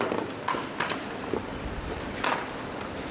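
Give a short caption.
Irregular clicks and light knocks of cardboard boxes, lids, paper inserts and cables being handled and set down at a packing bench.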